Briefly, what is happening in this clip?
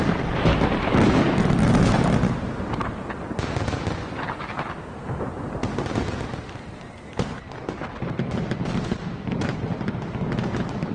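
Fireworks going off.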